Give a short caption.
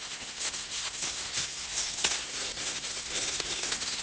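Gloved hands rubbing and kneading a wet, soapy wool felt slipper on bubble wrap while fulling it: a continuous crinkly rustle of plastic, with small crackles and wet squishes.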